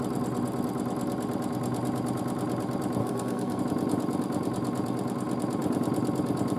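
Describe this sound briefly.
Domestic sewing machine running steadily during free-motion quilting, its needle stitching quickly through the quilt in a fast, even rhythm.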